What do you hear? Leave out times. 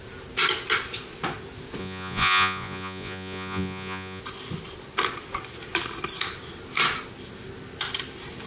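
A series of sharp clicks and clacks from a Ruger Mini-14's ATI folding stock being worked at its hinge and locked, with knocks from handling the rifle.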